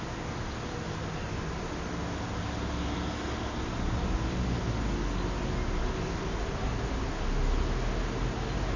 Churchbell Village
A small village in Switzerland. The church clock strikes 5 p.m. You can hear a distant sport plane and quietly a car. At the end a dog barks.